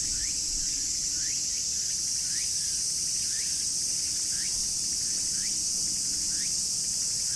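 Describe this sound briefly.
Forest ambience: a steady, high-pitched insect chorus.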